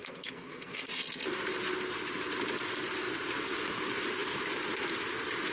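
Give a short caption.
Light rain pattering steadily, many small drops ticking.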